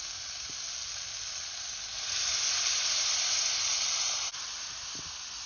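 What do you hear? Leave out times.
Sweet peppers and onion sizzling in butter in a hot iron pot over a wood fire.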